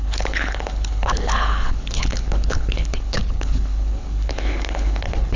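Hair brush bristles rubbed and scratched right against the microphone, giving dense, irregular crackling clicks, with soft whispering in between.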